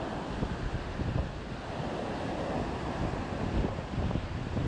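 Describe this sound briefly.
Wind buffeting the microphone over surf breaking on the shore.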